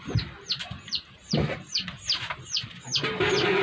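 A bird chirping over and over: short, falling chirps, two or three a second. Two dull thumps, the second the loudest sound, come in the first half, and a brief held low tone sounds near the end.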